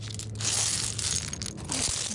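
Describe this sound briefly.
Broken clam shells and beach pebbles clattering and crunching as a hand digs and stirs through them, in about five bursts with short pauses between.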